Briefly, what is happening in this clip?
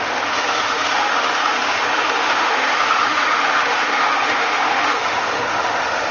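Electric scroll saw running, its reciprocating blade cutting a pattern in a small piece of wood, a steady mechanical buzz with a hum.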